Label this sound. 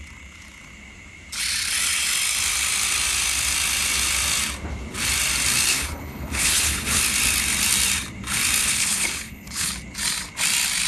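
toy motor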